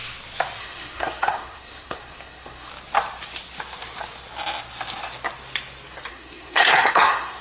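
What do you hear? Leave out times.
Plastic airbox and drop-in panel air filter being handled: scattered light clicks and taps.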